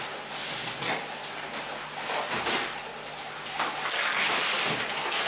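A large cardboard box being handled and set down against a wooden shelf: cardboard rustling and scraping with a few knocks. The loudest, longest scrape comes about four seconds in.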